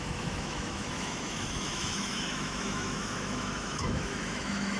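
Hydraulic baler and its feed conveyor running: a steady machine noise with one short knock a little past three and a half seconds in, and a steady low hum setting in about four and a half seconds in.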